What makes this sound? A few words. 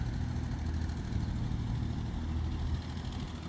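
traffic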